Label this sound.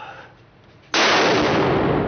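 rifle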